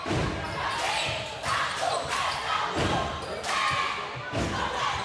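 A basketball bouncing several times on a gym floor, the thumps coming at irregular intervals of about a second, with voices echoing in the hall.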